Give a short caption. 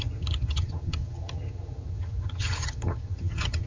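Pages of a paper planner being turned by hand.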